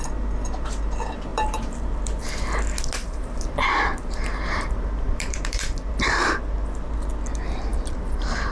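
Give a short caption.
Hands breaking apart a raw soy-marinated blue swimming crab close to the microphone: the shell cracks and clicks as it is pried open.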